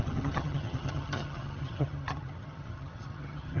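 A low, fast-pulsing engine rumble, like a small motor vehicle running nearby, fading away over the first two seconds. A few sharp clicks sound over it.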